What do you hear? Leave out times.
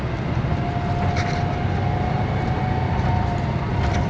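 Ride inside a 1992 Neoplan AN340/3 coach: its Detroit Diesel Series 60 inline-six diesel and drivetrain rumble under a whining tone.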